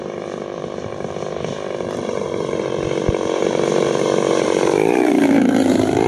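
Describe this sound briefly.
Engine and propeller of a 1/3-scale radio-controlled Cessna 182 Skylane flying past.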